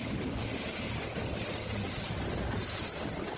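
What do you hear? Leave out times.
Wind buffeting the microphone over choppy water around a small boat, in uneven gusts.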